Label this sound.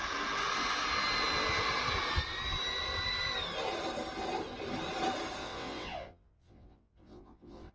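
drill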